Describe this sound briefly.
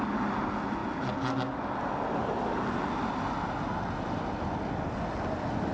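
Road traffic passing: cars and heavy truck tractor units driving by one after another, tyre and engine noise swelling and fading with each pass.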